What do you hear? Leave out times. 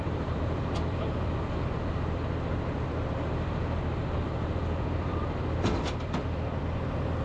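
Large diesel farm machinery engine running steadily.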